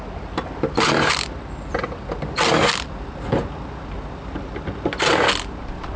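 Ryobi cordless driver running in four short bursts of about half a second each, backing screws out of a sheet-steel power-supply case.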